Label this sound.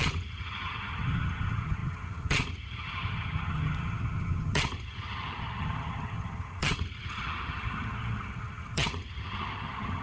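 airgun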